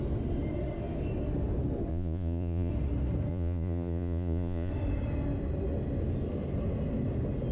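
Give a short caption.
Freight train of autorack cars rolling past at speed: a steady, loud rumble of wheels on rail, with short high squeals now and then.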